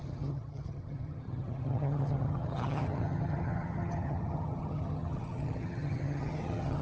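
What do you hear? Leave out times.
Car engines idling with a low, steady note.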